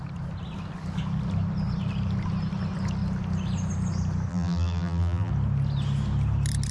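River water flowing steadily around a wading angler, with a brief high buzzing burst near the end.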